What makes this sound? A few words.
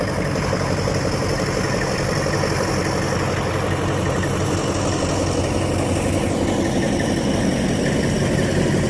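diesel locomotive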